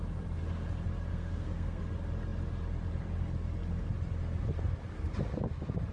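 Small boat's motor running steadily at cruising speed, a low drone with water and wind noise. Near the end, wind gusts buffet the microphone for about a second.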